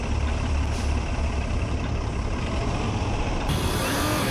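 A heavy vehicle's engine running close by with a steady low rumble, which thins out and changes about a second before the end.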